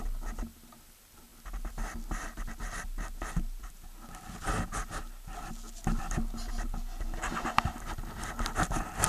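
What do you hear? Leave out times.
Scratchy rustling and irregular soft knocks from a handheld camera being carried, over a steady low rumble.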